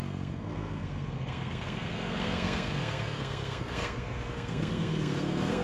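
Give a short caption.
Dirt bike engines running.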